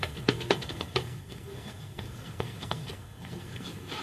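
Wooden rolling pin working a block of laminated croissant dough on a stone countertop: a quick run of light clicks and taps in the first second, then sparser taps, and a brief brushing rustle of a hand over the dough near the end.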